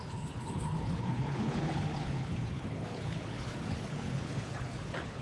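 City street traffic, with a motor vehicle's engine rumble swelling as it passes, loudest about one and a half seconds in.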